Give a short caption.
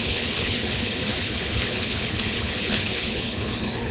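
Marinated tandoori chicken drumsticks sizzling in a pan, a steady frying hiss.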